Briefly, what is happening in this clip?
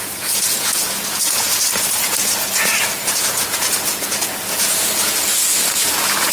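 Hoofbeats of a Sportaloosa foal cantering on grass.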